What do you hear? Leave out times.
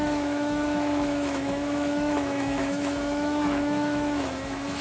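Hyper Tough corded electric string trimmer running at speed with a steady whine. Its pitch dips briefly a few times as the line cuts into grass.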